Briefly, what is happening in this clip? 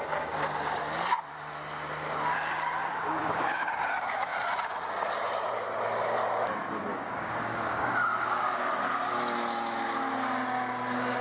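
Cars driven hard on a race circuit.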